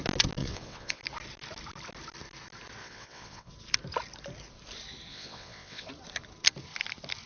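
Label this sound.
kayak paddle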